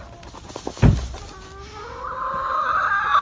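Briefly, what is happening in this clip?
Production Red hens clucking and giving long, drawn-out calls that rise in pitch, among scattered sharp clicks and scratches.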